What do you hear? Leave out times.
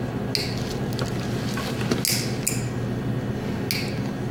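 A cigarette lighter being struck again and again: about seven sharp clicks at uneven intervals.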